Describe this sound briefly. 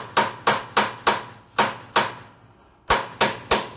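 Small hammer tapping a new U-joint bearing cup down into a Jeep drive shaft yoke.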